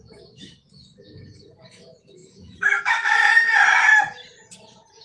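A rooster crowing once, a single long call starting about two and a half seconds in.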